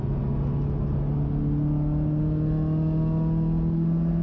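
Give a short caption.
Race car engine heard from inside the cockpit under hard acceleration, its pitch climbing steadily through long pulls.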